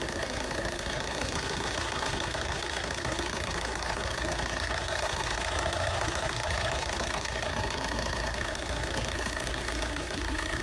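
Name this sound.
diesel engine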